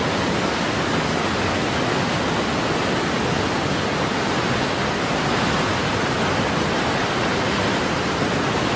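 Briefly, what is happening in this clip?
Waterfall rushing steadily: an even, unbroken wash of noise from low to high pitches that does not change.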